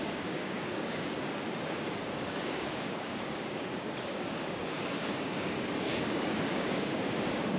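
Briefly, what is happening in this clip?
Ocean surf breaking and foamy swash washing up the sand at the water's edge.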